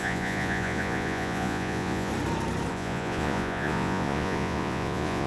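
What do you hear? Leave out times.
Go-kart engine running steadily at speed.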